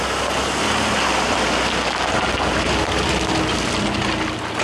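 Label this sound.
truck engine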